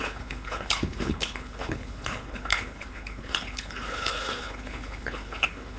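Close-miked eating: irregular wet chewing, smacks and mouth clicks from people eating curry, rice and corn by hand, over a steady low hum.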